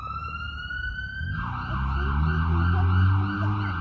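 Emergency vehicle siren. It climbs in a slow wail, then switches about one and a half seconds in to a fast warbling yelp, with a low drone underneath during the yelp.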